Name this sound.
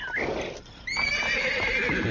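horse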